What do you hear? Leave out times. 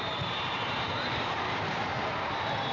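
Busy din of a large hall with many volleyball matches going at once: overlapping voices, volleyballs being struck and bouncing, and brief high-pitched squeaks scattered throughout, at a steady level.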